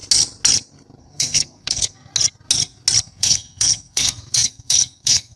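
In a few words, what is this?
screwdriver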